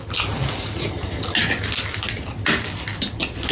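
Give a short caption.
People chewing and biting mouthfuls of crunchy spicy chatpate close to the microphone, with scattered sharp clicks and crunches over a low steady hum.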